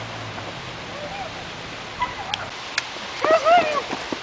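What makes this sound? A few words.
footsteps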